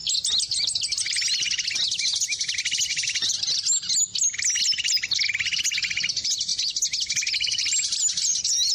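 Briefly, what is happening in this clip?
Loud, dense chorus of many small songbirds chirping and twittering over one another.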